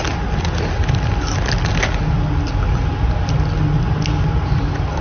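Close-up crunching and chewing of a red puffed corn snack, with sharp crackles scattered over a steady low background hum.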